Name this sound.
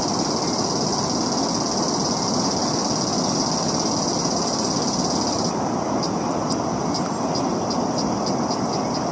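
insects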